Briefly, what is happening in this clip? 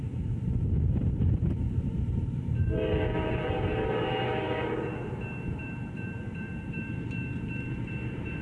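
Diesel locomotive's multi-chime horn blowing from an approaching train.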